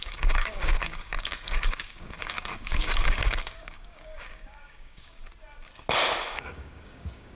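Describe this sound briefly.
Crackling and rustling in dry leaf litter.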